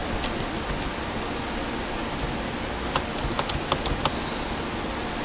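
Computer keyboard keys being pressed while editing code: a couple of isolated clicks near the start, then a quick run of about six keystrokes a little past the middle, over a faint steady hiss.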